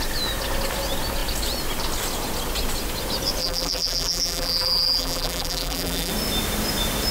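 Small forest birds calling, faint: scattered high chirps, a rapid trill of repeated notes about halfway through, then a short high whistle and a few thin high notes near the end.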